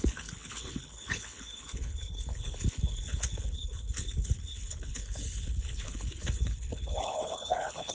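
Bushpigs foraging close by on stony ground: faint rustling with scattered small clicks and knocks.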